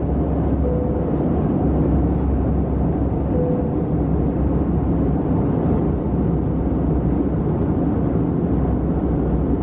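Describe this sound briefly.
Steady cabin noise of an Airbus A320-200 in flight: the even rush of airflow and engines heard from a window seat, with a low hum underneath.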